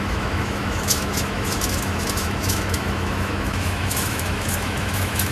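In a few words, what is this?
pastry brush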